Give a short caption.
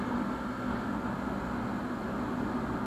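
Motorcycle engine running steadily at cruising speed, heard from on board over a low wind rumble.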